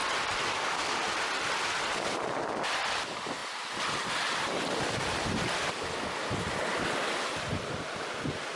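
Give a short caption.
Sea waves and wind on the microphone: a steady rushing hiss that changes level abruptly a few times, with faint clicks in the later part.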